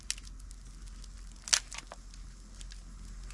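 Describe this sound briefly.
Small, newly lit campfire of split kindling crackling.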